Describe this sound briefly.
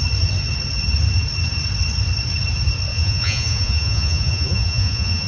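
Outdoor insects, such as cicadas or crickets, drone in one steady, high, even tone over a steady low rumble.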